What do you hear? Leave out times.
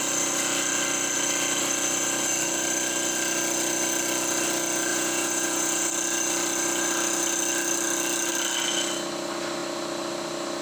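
Mini CNC wood lathe running while turning a wooden cup, with a steady high-pitched whine over a low hum.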